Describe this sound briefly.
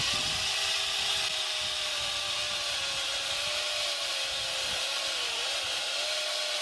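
Angle grinder fitted with a Green Garden chainsaw bar-and-chain attachment, running at full speed as the chain saws through a thick log.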